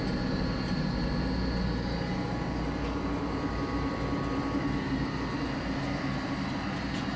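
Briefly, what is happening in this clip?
Marvel 8-Mark-1 variable-speed vertical bandsaw running under power, a steady loud machine hum from its motor and blade drive. The blade-speed handwheel is being turned, and the pitch of the hum shifts a few times.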